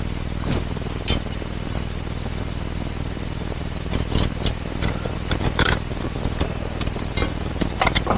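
Sparse light clicks and clinks of a cooking pan and metal utensils being handled over a campfire, a lone one early and more bunched in the second half.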